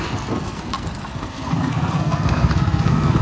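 An engine running steadily with a low, even rumble that grows a little louder about one and a half seconds in.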